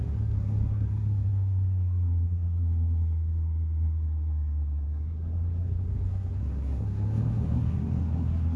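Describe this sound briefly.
Side-by-side UTV engine running as it drives a trail, its pitch dropping and rising with the throttle.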